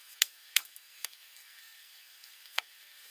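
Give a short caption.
Split firewood clacking against other pieces as it is stacked onto a woodpile.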